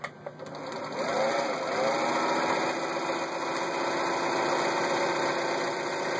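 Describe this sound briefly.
Elna TSP 72C sewing machine stitching through fabric, presumably on its zig-zag pattern.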